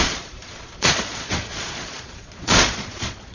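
Clothes being handled and moved about: three short, sharp rustles, the loudest about two and a half seconds in.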